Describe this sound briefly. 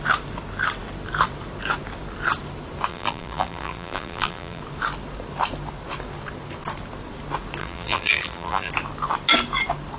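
Close-up chewing of crisp raw green onion stalks.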